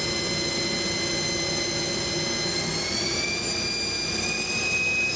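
Haas ST-15Y CNC lathe spindle drive running with a steady whine whose pitch rises about three seconds in and edges up again near the end as the spindle speeds up.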